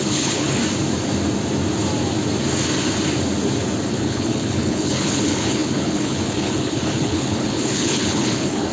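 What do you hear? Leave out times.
Chicken and pork sizzling in a nonstick wok over a gas flame, cooked without oil, with a steady rushing hiss.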